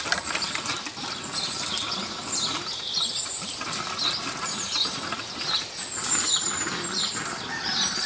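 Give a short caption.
Small birds chirping again and again.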